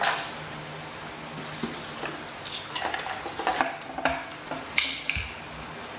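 Scattered light knocks, clicks and clatters of a baby monkey handling a plastic baby bottle, with a busier run of them midway.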